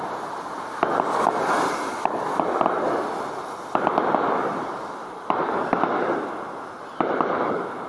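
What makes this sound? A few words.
bangs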